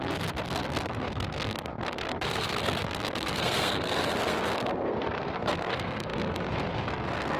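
Strong wind blowing across the microphone: a loud, steady rushing noise.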